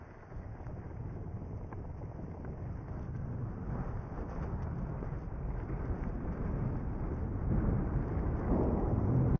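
Wind buffeting the camera microphone together with skis scraping and hissing over groomed snow during a downhill run, a rough rumbling noise that grows louder as speed builds and cuts off suddenly just before the end.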